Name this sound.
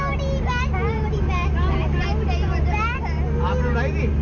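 bus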